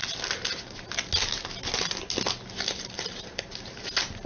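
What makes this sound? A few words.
card pack wrapper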